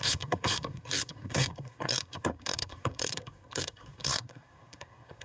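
A socket ratchet clicking as it undoes a 10 mm bolt, in a run of sharp clicks, two or three a second, that stops about four and a half seconds in.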